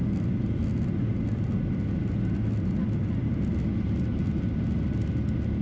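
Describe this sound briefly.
Cabin noise of a Boeing 737-800 climbing after take-off, heard inside the cabin: its CFM56-7B engines at climb thrust and the airflow past the fuselage make a steady low rumble, with a faint steady whine above it.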